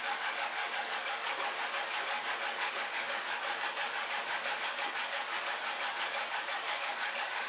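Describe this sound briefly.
Laser engraver running as it etches a design into a metal water bottle turning on its rotary attachment: a steady mechanical whir.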